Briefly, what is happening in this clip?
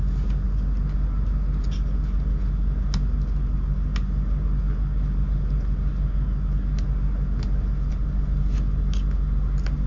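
Small repair tools clicking and tapping against laptop parts.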